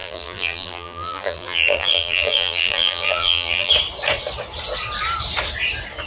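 Birds chirping and whistling steadily in the background. A few light clicks and knocks, the sharpest about four seconds in, come from a motorcycle headlight unit being pressed into its shell by hand.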